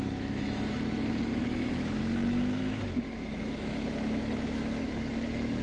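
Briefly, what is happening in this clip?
BMW R1250 GSA boxer-twin engine pulling away at low speed. Its pitch climbs.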